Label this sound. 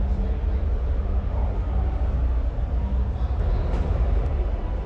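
hall ambience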